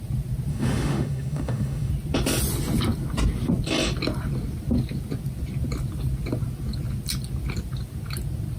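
A person quietly chewing a bite of firm Babybel Light cheese: faint wet mouth sounds with a few louder clicks about two and a half and three and a half seconds in.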